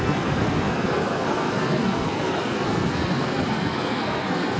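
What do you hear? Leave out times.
Water pouring over a dam weir, the dam overflowing after 135 mm of rain: a loud, steady rushing of falling water.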